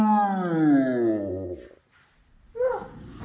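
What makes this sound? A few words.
voice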